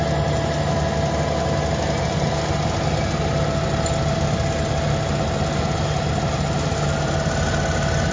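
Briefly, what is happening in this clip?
Engine of a tracked mole plough running steadily while it pulls a length of pipe into the ground.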